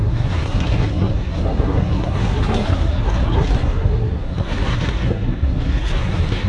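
Heavy wind noise on the camera microphone at speed, over the steady rumble and crunch of a downhill mountain bike's knobby tyres rolling fast over dry, loose dirt and gravel.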